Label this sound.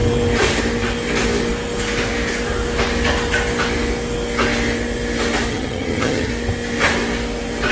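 air compressor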